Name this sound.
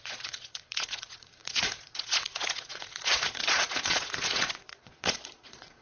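card pack wrapper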